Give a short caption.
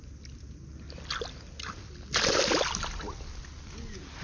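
A tarpon splashing in shallow water as it is let go at the bank and kicks away.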